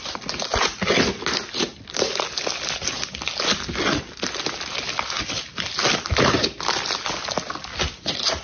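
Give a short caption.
Thick slime mixed with makeup and glitter being squished, pressed and stretched by hand: a dense run of small sticky crackles and clicks.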